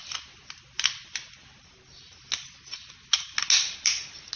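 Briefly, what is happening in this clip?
Small plastic clicks and scrapes as two AAA batteries are handled and pressed into the plastic battery compartment in the handle of a GM320 infrared thermometer.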